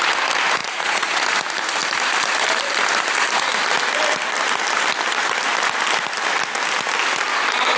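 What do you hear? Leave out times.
Audience applauding steadily, many hands clapping at once with no letup.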